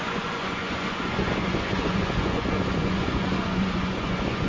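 Towing motorboat's engine running steadily at speed, a constant low hum under a rushing hiss of wind and water.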